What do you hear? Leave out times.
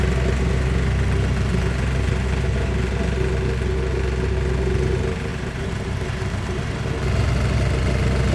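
Small DC electric motors of a homemade toy tractor running with a steady hum as its screw auger drills into dry soil.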